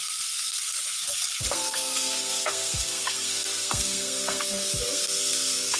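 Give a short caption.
Beef short ribs sizzling as they sear in a hot grill pan.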